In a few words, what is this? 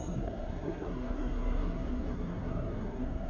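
scooter wheels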